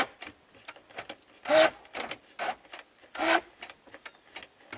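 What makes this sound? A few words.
voice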